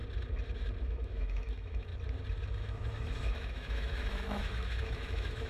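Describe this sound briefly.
Turbocharged Mazda BP four-cylinder engine of an Exocet running hard at track speed, its pitch rising and falling with the revs over a constant heavy rumble.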